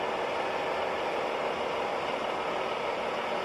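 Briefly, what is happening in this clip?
Diesel engine of an HB-E300 series hybrid railcar running steadily: a constant engine drone with a steady hum.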